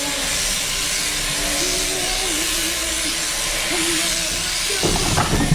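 Electric sheep-shearing handpiece running steadily with a hissing buzz as it clips the fleece. About four and a half seconds in, a short burst of knocks and clatter on the trailer's wooden shearing board.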